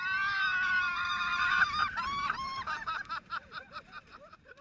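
Roller coaster riders screaming on a drop: one long held scream for about two seconds, then a string of short, rapid yells that fade out. Wind rushes on the microphone underneath.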